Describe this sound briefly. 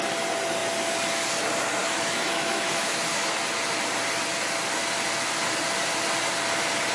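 Samsung Motion Sync vacuum cleaner running steadily: a loud rush of suction air with a steady whine from the motor, as its floor brush is pushed over carpet.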